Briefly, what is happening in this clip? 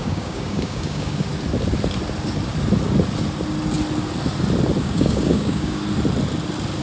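Gas-powered Honda walk-behind lawn mower running steadily while cutting grass, its engine hum growing and fading as it moves back and forth.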